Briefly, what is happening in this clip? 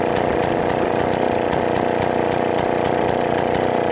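Villiers Mar-Vil stationary engine, a small air-cooled single-cylinder two-stroke, running steadily with a fast, even firing beat.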